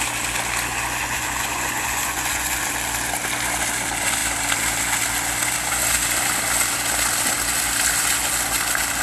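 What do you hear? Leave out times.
Mitsubishi diesel engine driving a sand-suction pump, running steadily, with sand-laden water gushing from the discharge pipe.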